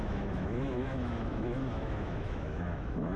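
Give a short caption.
Two-stroke Yamaha dirt bike engine revving up and down over and over as the rider works the throttle, heard from on board the bike.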